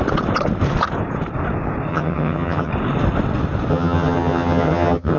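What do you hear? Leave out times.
Steady road and wind noise from a moving vehicle.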